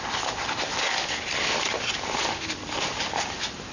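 Rustling and scuffing of a white drawstring pouch being untied and pulled open by hand, with a string of short rustles, the loudest about a second in.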